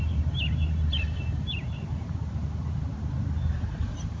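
A small bird chirping four times about half a second apart, each a short note dropping in pitch, over a steady low rumble.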